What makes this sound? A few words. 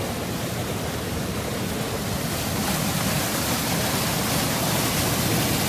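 waterfall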